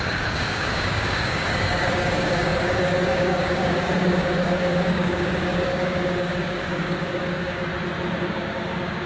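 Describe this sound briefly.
Dark ambient soundtrack drone: a steady, rumbling noise bed with faint held tones.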